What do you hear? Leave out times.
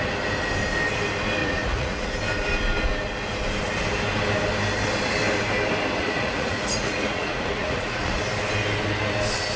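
Norfolk Southern double-stack intermodal freight train passing close by.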